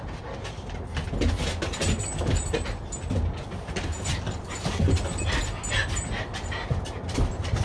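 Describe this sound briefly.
Dogs, a French bulldog and a larger tan dog, making excited dog noises during bite-sleeve play, with irregular knocks and thumps throughout.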